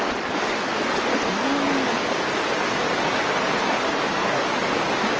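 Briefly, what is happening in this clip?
Floodwater rushing steadily, a loud unbroken torrent.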